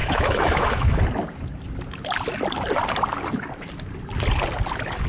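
Water splashing and lapping around a kayak, in three splashy surges about two seconds apart, over a low rumble.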